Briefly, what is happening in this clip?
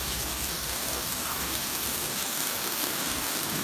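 Heavy rain pouring onto a city street and pavement, a dense steady hiss.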